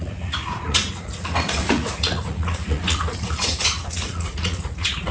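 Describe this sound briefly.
Close mealtime eating sounds: wet chewing and slurping, with chopsticks and spoons clicking against bowls, over a steady low hum.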